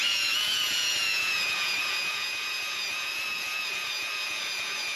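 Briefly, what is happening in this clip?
Power ice auger drilling a hole through lake ice.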